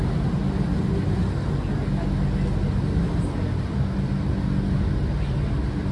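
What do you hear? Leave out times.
Steady running rumble of a moving tram, with an even low motor hum and no change in speed.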